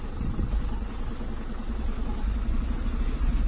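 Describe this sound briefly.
A car running, heard from inside the cabin while driving: a steady, heavy low engine and road rumble.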